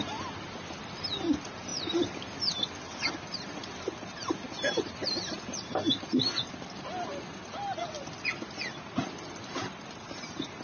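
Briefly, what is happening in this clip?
Scattered short animal calls.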